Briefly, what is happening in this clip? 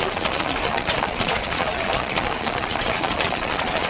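Small vintage single-cylinder hopper-cooled stationary engine running steadily, its flywheel turning, giving a steady train of firing beats and clicks.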